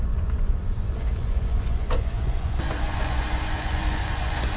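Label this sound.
tow truck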